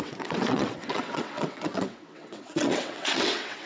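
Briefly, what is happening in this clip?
Cardboard card case and foil-wrapped hobby boxes being handled, slid out and set down.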